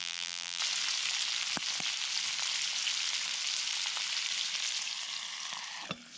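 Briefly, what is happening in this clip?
Vegetables sizzling hard in a hot cast iron skillet over a wood fire.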